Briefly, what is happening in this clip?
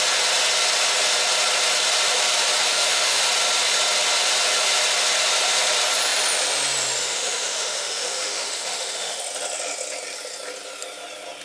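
DeWalt abrasive chop saw's motor running at full speed through a router speed controller, a loud steady high whine at about 3,500 rpm.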